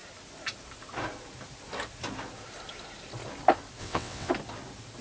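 Irregular light clicks and knocks, about eight of them over a faint background hiss, the loudest nearly three and a half seconds in.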